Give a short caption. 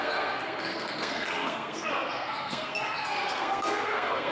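Basketball game sound in a gym: a ball bouncing on the hardwood court over a steady mix of players' and spectators' voices shouting and calling out, echoing in the large hall.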